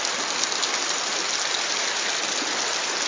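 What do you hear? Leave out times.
Fast river current rushing over rocks as whitewater, a steady close hiss and splash of moving water.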